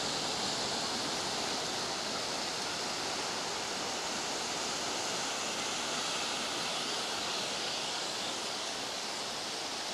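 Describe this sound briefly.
Steady wash of ocean surf on a beach: an even, unbroken hiss with no single wave crash standing out.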